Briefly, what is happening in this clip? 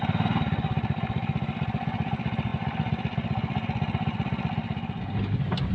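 A vehicle engine running steadily with a fast, even low pulse.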